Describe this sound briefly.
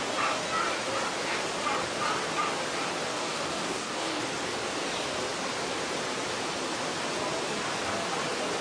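Steady rushing water, like a waterfall.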